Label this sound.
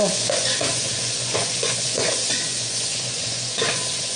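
frying food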